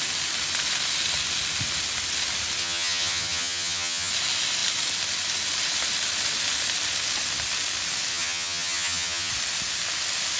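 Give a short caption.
Shaved ribeye sizzling on a hot, oiled flat-top griddle as handfuls of strips are laid down one after another. It is a steady hiss that grows slowly louder as more meat goes on.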